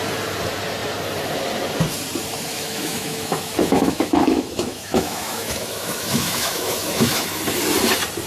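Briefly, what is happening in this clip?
Numatic Henry vacuum cleaner running: a steady rushing hiss over a low hum, broken by frequent sharp clicks and knocks as the nozzle works the wooden floor and picks up bits of debris.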